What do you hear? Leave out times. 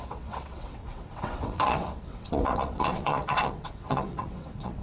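Hand wrench clinking and knocking on a steel bolt and mounting bracket as the bolt is worked into the fuel-tank cage.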